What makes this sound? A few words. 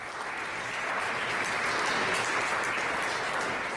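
applause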